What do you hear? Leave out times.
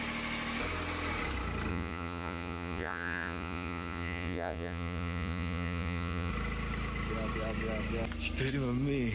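Toyota Vitz hatchback engine running steadily at idle, a loud, even low hum.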